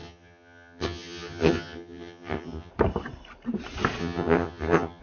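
Cardboard figure box being handled on a wooden tabletop: a few sharp knocks of the box against the table, with rustling and scraping of cardboard between them.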